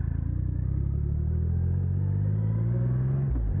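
2012 Triumph Rocket III's 2.3-litre inline-three engine accelerating, its pitch climbing steadily, then dropping sharply near the end at a gear change.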